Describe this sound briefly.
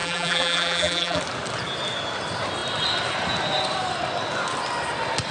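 Busy indoor volleyball tournament hall: volleyballs struck and bouncing on the hardwood courts, short high shoe squeaks, and players' voices calling, all echoing in the big hall.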